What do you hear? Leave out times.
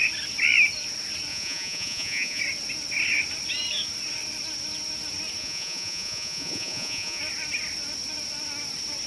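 A steady, high insect drone runs throughout.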